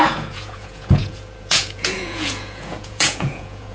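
Short, sharp plastic clicks and snaps, about four spread across a few seconds, as fingers pry at the lid and sealing strip of a plastic ice-cream tub.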